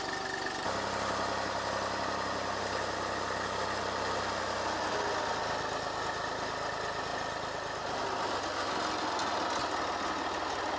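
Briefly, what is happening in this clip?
Tractor engine running as the tractor drives across the paddock.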